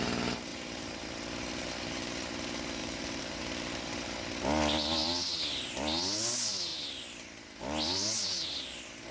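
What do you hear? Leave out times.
Stihl FS38 string trimmer's small two-stroke engine idling steadily.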